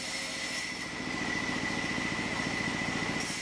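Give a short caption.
Sawmill band saw running and cutting through a log, a steady machine noise with a high, even whine.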